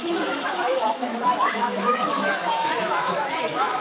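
Crowd chatter on a busy pedestrian shopping street: many passers-by talking at once, with several voices overlapping close by.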